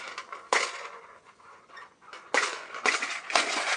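A toddler's push-along popper toy being pushed across a hard floor, its plastic balls snapping against the clear dome in a run of sharp, clattering pops. There are about five uneven pops: one at the start, one just under a second in, then three close together in the second half.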